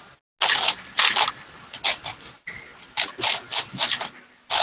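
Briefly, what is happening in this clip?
Plastic speedcube being turned by hand: quick clusters of clicks and clacks as its layers are twisted, with short pauses between the clusters.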